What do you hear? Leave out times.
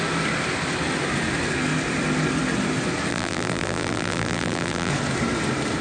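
Märklin H0 model trains running on the layout.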